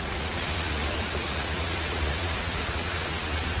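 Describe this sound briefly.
Steady rain falling on leafy shrubs, an even hiss with no single drops standing out.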